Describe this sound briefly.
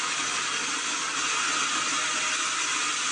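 Vertical band sawmill running and sawing a log lengthwise into boards: a steady, continuous machine noise from the band blade cutting through the wood.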